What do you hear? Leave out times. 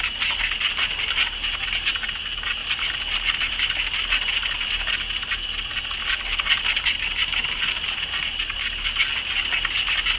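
Two plastic exercise wheels spinning under running highland streaked tenrecs: a continuous fast rattle of the wheels mixed with the patter of small feet, steady throughout.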